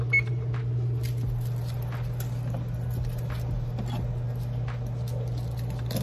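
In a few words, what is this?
knife chopping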